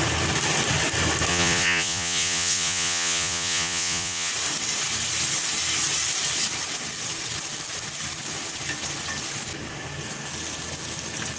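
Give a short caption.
Sliced onions sizzling in hot oil in an aluminium karahi.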